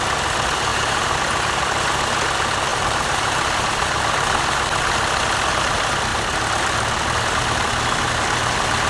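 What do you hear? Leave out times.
Vintage tractor engine running steadily under load as it pulls a two-furrow mounted plough through the soil.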